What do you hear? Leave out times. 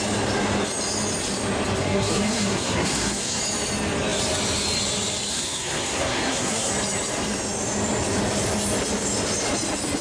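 Double-stack intermodal freight train rolling past on a curve: a steady rolling noise and clatter of the well cars, with wheel flanges squealing in high, wavering tones.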